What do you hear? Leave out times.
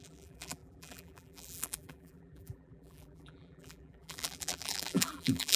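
Scattered light taps and clicks of trading cards being set down.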